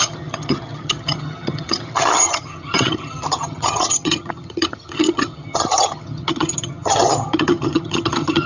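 Irregular clinks and clanks of metal parts knocking against each other as they are handled, over a low steady hum.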